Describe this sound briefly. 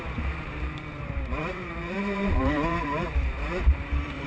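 Motocross dirt bike engine being ridden hard on the track, its pitch rising and falling over and over as the throttle opens and closes through turns and straights, heard close from an on-bike camera with low thuds on the microphone.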